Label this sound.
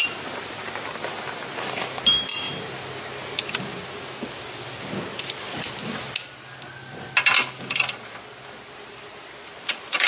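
ratchet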